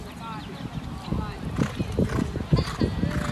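Hoofbeats of a cantering horse on sand arena footing: a run of dull, rhythmic thuds that starts about a second in and grows louder as the horse comes closer.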